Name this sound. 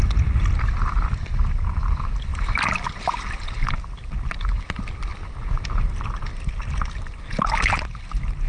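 sea waves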